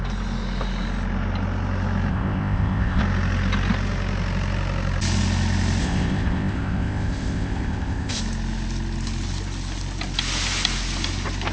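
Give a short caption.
A heavy truck engine runs steadily at low revs, with scattered knocks and clattering over it.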